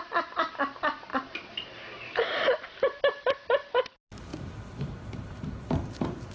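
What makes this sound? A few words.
laughter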